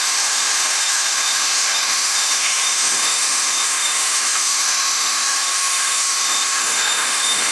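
Steady hiss with faint, high, steady whines, as of turbine machinery idling on an airfield apron; it does not change while the C-5M's forward cargo ramp lowers.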